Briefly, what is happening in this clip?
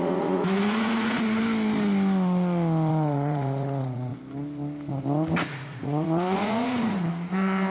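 Rally car engine revving hard and lifting off again and again as the car is driven through tight turns.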